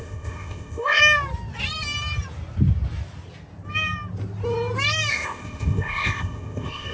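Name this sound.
cat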